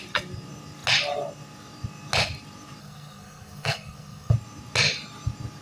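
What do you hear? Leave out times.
Small kitchen knife slicing peeled boiled potatoes over a ceramic plate, making about eight sharp clicks at uneven intervals as the blade taps the plate.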